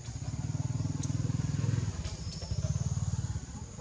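A low engine rumble with a rapid pulse, building for about two seconds, dipping briefly, then coming back and fading shortly before the end.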